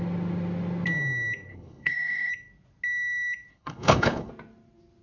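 Microwave oven finishing its cycle: the running hum winds down, then three beeps about a second apart signal that it is done, followed by a short clatter as the door is opened.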